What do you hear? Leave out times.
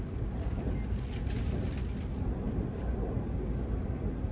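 Steady low running rumble of a JR 381 series limited express train heard from inside a passenger car.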